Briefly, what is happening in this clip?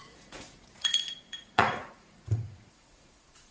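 Glassware being handled.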